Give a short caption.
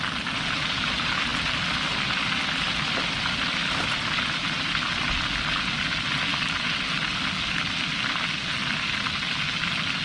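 Battered fish frying in a skillet of hot oil.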